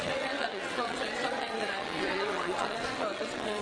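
Speech only: a young woman talking, over the chatter of a crowd behind her.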